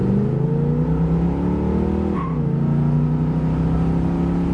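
1974 Pontiac Firebird Formula's SD-455 V8 at full throttle, heard from inside the cabin. The engine note climbs, drops sharply at an upshift about halfway through with a brief tire chirp, then climbs again more slowly.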